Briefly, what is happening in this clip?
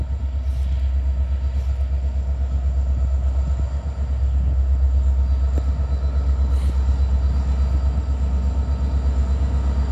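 Canadian National SD60 locomotive's turbocharged V16 diesel approaching. It makes a steady low rumble with faint steady higher tones, and it grows slowly louder as the train draws near.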